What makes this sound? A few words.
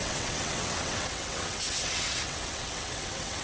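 steam locomotive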